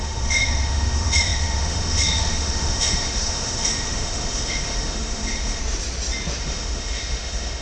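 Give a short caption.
Freight train with diesel locomotives passing close by, a heavy low rumble.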